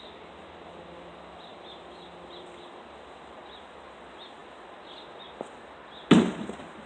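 A thrown object strikes a target once, with one sharp, loud thud that dies away quickly, preceded by a faint click.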